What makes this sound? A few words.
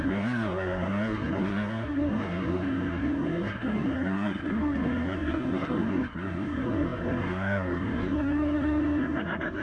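dirt bike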